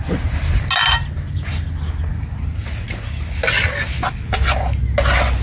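Metal spatula scraping and clinking against a wide metal pan as food is stirred, with a sharp clink about half a second in and several more near the end.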